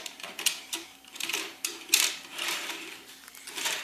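Die-cast toy cars being pushed along a plastic track and set down on a wooden tabletop: a run of small clicks, knocks and rattling wheels.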